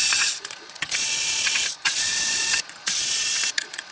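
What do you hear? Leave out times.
Cordless electric screwdriver undoing the screws that hold a mixing desk's circuit board, running with a steady whine in about eight short bursts, one screw after another.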